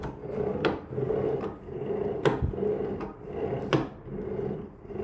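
Kia Stinger electric power steering rack on the bench, its assist motor grinding loudly in a rough rasp that swells and fades again and again, with a sharp click about every second and a half. The noise comes more from the assist motor than from its bearing and is the symptom of the failing steering gear.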